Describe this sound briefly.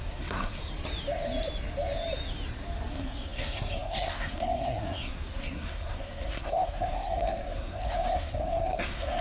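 A dove cooing faintly in a long series of repeated coos, with thin chirps of small birds and a few light clicks alongside.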